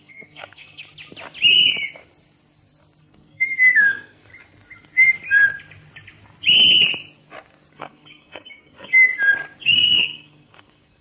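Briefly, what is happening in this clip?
Bird-like whistled calls.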